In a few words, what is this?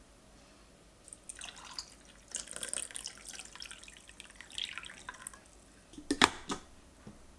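pouring liquid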